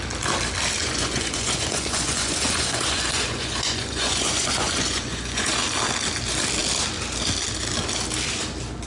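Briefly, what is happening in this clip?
Plastic shrink wrap being peeled and torn off a Blu-ray case.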